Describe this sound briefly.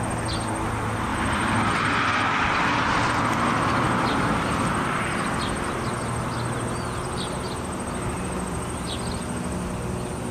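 Outdoor street ambience with a steady high insect chirping and scattered faint ticks.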